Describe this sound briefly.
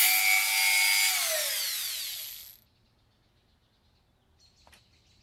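Handheld rotary tool with abrasive attachments running against a brass cartridge-case lighter.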